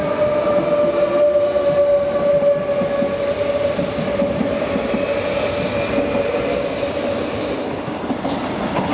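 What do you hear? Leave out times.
Rodalies electric commuter trains running past.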